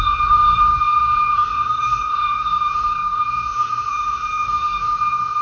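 Natural gas escaping from the open end of a newly installed CSST gas line with a steady, high-pitched whistle, as the gas is first let through the line.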